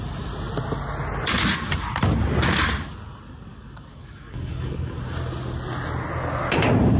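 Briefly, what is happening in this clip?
Skateboard wheels rolling on concrete, with sharp clacks and slaps of the board popping and landing in two groups.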